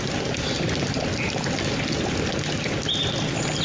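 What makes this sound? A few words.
birds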